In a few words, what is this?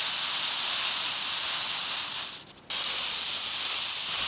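smoke bomb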